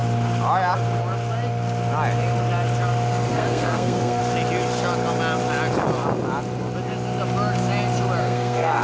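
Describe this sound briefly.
A motorboat's engine running at a steady speed underway, a constant unchanging drone.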